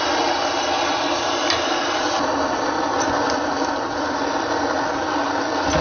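Handheld propane torch burning with a loud, steady rush as its flame is held on firewood in a wood stove, with a few light knocks. The rush cuts off suddenly near the end.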